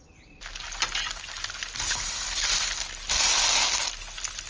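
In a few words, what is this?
frying food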